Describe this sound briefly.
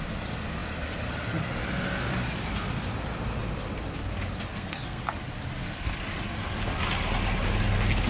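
Road traffic on a town street: cars passing steadily.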